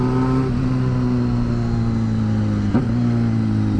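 Motorcycle engine running steadily as the bike is ridden at road speed, its note drifting slowly up and down, with a brief dip and knock about three seconds in.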